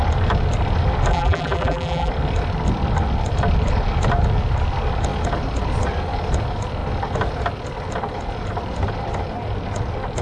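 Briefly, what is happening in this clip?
Ride noise from a camera mounted on a bicycle rolling along a concrete path: a steady low rumble of wind on the microphone and tyres on the pavement, with frequent small knocks and rattles from the bike.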